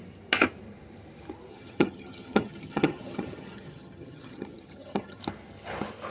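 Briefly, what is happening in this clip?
Steel bowls knocking and clinking as paneer cubes are tipped into a steel mixing bowl and worked by hand into mashed potato and spinach mix. Irregular sharp taps, a dozen or so, with soft mixing noise between them.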